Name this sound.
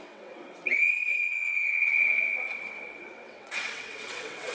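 whistle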